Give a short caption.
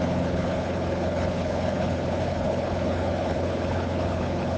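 Small plane's engine running steadily in flight, a constant drone heard from inside the cabin.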